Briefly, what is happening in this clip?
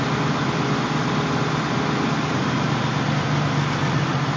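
Semi truck and trailer hauling a heavy load, moving slowly: a steady low engine drone with road noise.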